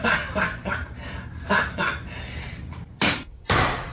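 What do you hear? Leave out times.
Laughter trailing off.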